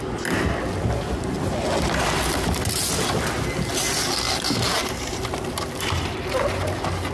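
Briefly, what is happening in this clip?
Adhesive Velcro strapping being unrolled, its plastic backing peeled off and the tape pressed onto the metal plenum frame: scattered taps and knocks against the metal, with short rustling peels of tape, over a faint steady hum.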